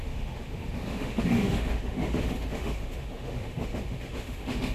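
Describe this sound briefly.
Running noise of an Indian Railways Poorva Express passenger coach at speed, heard from inside through an open barred window.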